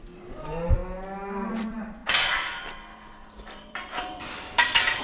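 Beef cows mooing, several long low calls, with sharp metallic clanks from galvanised steel pen gates in the second half.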